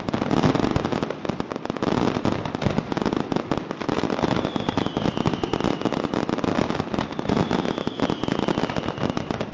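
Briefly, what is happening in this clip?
Dense barrage of aerial firework shells bursting without pause, many overlapping bangs and crackles running together.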